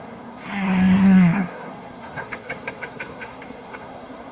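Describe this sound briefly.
Red deer stag roaring during the rut: three deep, hoarse roars.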